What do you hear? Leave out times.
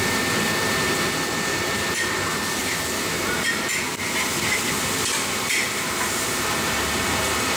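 Wok frying of char kway teow noodles.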